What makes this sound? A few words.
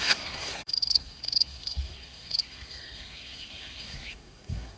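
bird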